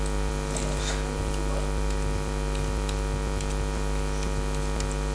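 Steady electrical mains hum, with a few faint, scattered computer-keyboard key clicks as a word is typed.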